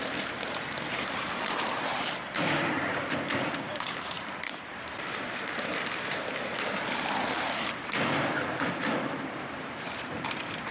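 Inline skate wheels rolling over rough asphalt, a steady grinding rumble broken by several sharp clacks and thuds.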